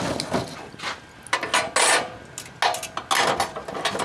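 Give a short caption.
Dishes and cooking utensils being handled.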